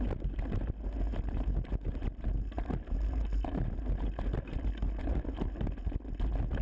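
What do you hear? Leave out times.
Loud, continuous wind buffeting on the microphone mixed with rattling and jolting from a camera riding fast down a rough dirt trail, most likely mounted on a mountain bike. There is no engine sound.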